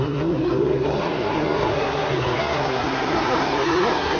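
A supercharged Jeep Grand Cherokee Trackhawk V8 and a twin-turbo LSX V8 in a 1973 Chevrolet Impala donk at full throttle in a drag race. The engine notes climb in pitch as the cars accelerate down the strip.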